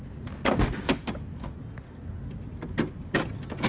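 Sharp plastic clicks and knocks from an HP LaserJet MFP 135a laser printer being opened and its toner cartridge handled: two knocks close together about a second in, then three more near the end.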